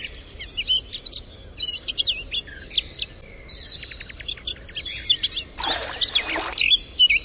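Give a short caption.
Park birdsong: many birds chirping and calling in the trees.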